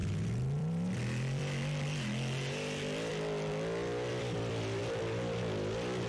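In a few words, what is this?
car engine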